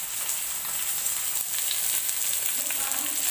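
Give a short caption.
Fish steaks shallow-frying in oil on a black iron tawa, a steady sizzle with fine crackling.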